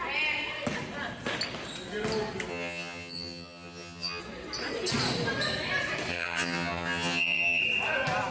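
Basketballs bouncing on a hardwood gym floor, mixed with shouting voices, in an echoing hall. A brief high-pitched squeal comes about three-quarters of the way through.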